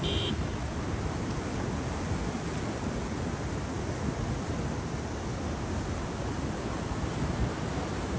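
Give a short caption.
Flash flood: a fast torrent of muddy floodwater rushing through a riverbed, a steady heavy rush of noise that does not let up.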